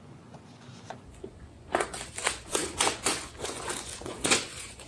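Thin plastic wrap crinkling and crackling as it is peeled off a small cardboard product box, in quick irregular crackles that start about two seconds in.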